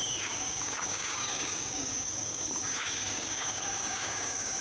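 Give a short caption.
Steady high-pitched drone of insects, crickets or cicadas. Over it come scattered short chirps and a few brief falling calls.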